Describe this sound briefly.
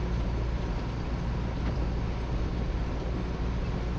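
Tractor engine running steadily while pushing a front-mounted snow plough blade through snow.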